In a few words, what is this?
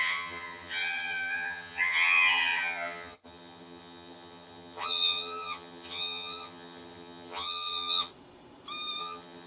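cat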